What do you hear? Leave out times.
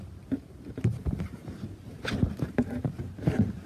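Handling noise: rustling, scraping and scattered light knocks as a phone is moved about and rubbed against fabric.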